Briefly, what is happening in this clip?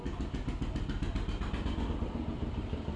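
A motor vehicle engine running, a steady low rumble.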